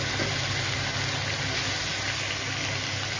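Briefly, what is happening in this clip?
Boiled horsegram frying in a kadai with a steady sizzling hiss.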